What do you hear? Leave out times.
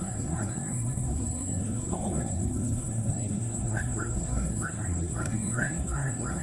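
Outdoor ambience.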